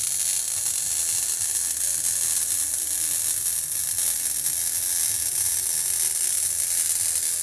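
Wire-feed welding arc laying a bead on steel: a loud, steady hiss that holds the same level throughout.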